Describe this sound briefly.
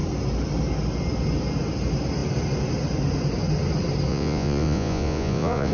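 Steady jet aircraft noise on an airport ramp.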